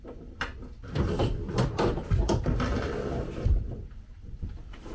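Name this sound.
faucet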